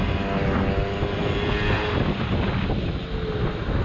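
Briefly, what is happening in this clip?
Motorcycle riding at road speed: heavy wind noise rushing over the rider's helmet-mounted microphone, with the bike's engine running steadily underneath.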